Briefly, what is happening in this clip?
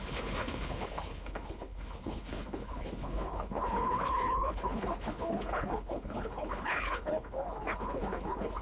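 A flock of domestic hens clucking as they feed, with a few longer drawn-out calls among the clucks.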